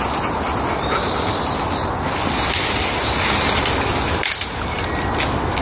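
Woodland birds chirping over steady background noise, broken by a few sharp knocks or snaps, the loudest a quick cluster about four seconds in.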